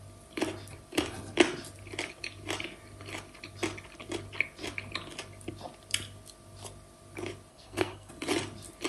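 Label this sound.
chewing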